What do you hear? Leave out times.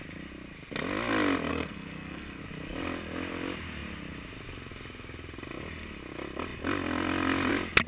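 Dirt bike engine running hard and revving up in repeated bursts between gear changes and throttle chops while ridden along a rough trail.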